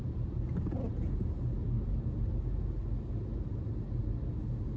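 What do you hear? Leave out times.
Steady low rumble of a car driving on a rain-wet highway, heard from inside the cabin: engine and tyre road noise.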